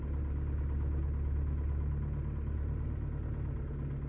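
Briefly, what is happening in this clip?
Land Rover engine running at steady low revs in low-range gear with the differential locked, heard from inside the cab as the vehicle crawls along on its own over soft ground.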